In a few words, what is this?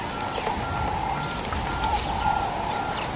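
bird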